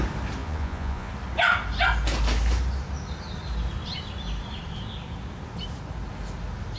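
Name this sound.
dog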